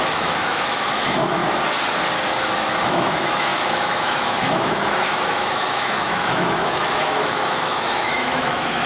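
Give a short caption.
Aluminium radiator tube mill running.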